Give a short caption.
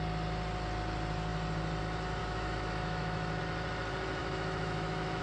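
A 120 excavator's diesel engine running steadily under load, with a steady whine over it, as the machine lifts and swings a heavy roof truss.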